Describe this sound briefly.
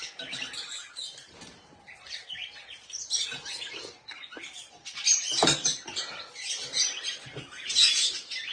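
Caged birds chirping on and off, with a spoon now and then clinking against a bowl as someone eats.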